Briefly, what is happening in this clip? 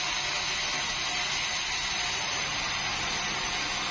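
Sawmill saw running steadily while a squared red meranti log is fed through it, a continuous mechanical sawing noise.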